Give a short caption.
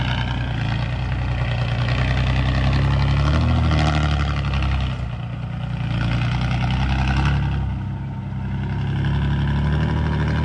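Heavy diesel engine of earthmoving machinery running under load, its pitch easing up and down.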